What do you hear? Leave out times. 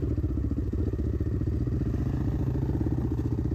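Dirt bike engine running under way on a trail ride.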